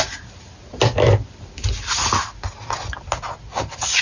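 Cardstock and a foam stamping mat being handled on a craft desk: a few light taps and a brief papery rustle and scrape as a stamped cardstock panel is lifted off the mat.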